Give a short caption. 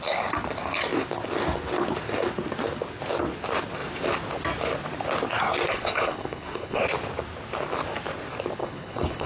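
A boy biting and chewing crunchy food close to the microphone.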